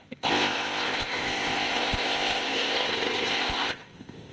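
Cordless drill running in a steady whine, driving screws to fasten a loudspeaker driver into its cabinet. It pauses briefly right at the start, runs again for about three and a half seconds, then stops.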